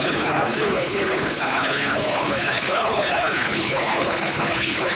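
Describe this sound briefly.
Several grasstrack solo racing motorcycles running hard together, their single-cylinder engines rising and falling in pitch as the riders race round the oval and sweep past.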